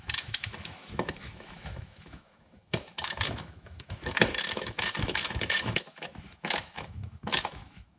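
Ratchet wrench clicking in several short bursts, tightening a 10 mm ground bolt.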